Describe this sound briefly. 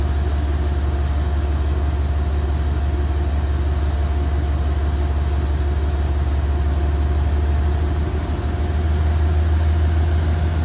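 GE P32AC-DM diesel locomotive idling: a steady low drone from its 12-cylinder diesel engine.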